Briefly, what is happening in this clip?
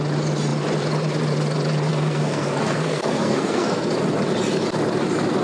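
Boat engines running at low speed, a steady drone with a low hum: a Mercury outboard motor at idle pushing a center-console boat slowly away, with a personal watercraft engine running close by.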